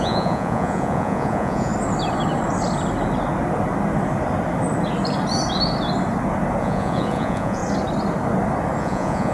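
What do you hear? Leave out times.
Small birds chirping in short, repeated bursts over a steady low background rumble.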